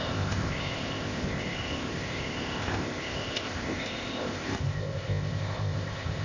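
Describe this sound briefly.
Aluminum dross processing machinery running: a steady low hum over a noisy mechanical rush.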